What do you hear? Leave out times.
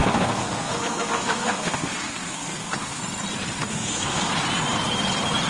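Large helicopter running with a high turbine whine over rotor and engine noise.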